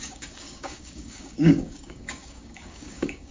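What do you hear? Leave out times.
Close-up eating sounds from gnawing and tearing meat off a cooked buffalo head by hand: wet chewing and repeated lip smacks and clicks.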